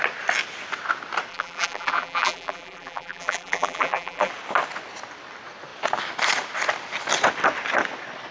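Clear plastic sleeve crinkling and old paper banknotes rustling as a stack is handled and slid out, in irregular crackly bursts. The sharpest crackles come about three and a half to four and a half seconds in, and the sound dies away near the end.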